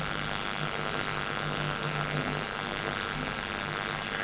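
A steady, loud hum with many evenly spaced overtones that does not change, with a few faint clicks near the end.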